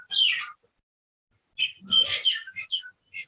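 Birds chirping: short high-pitched calls, a brief cluster at the start and a longer run of chirps from about two seconds in.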